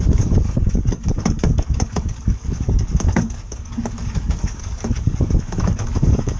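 Wind rumbling on the microphone aboard a small open boat, with irregular knocks and clicks from handling and gear.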